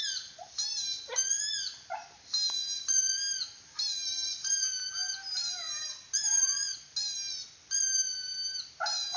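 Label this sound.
dog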